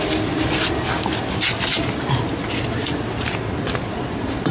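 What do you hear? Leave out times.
Metal cooking pans being set down on a clay wood-burning stove: a scattering of sharp clinks and knocks.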